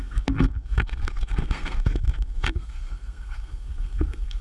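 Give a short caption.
Fishing boat under way on open ocean: a steady low drone from its twin outboard engines mixed with wind on the microphone, broken by frequent sharp knocks and thumps.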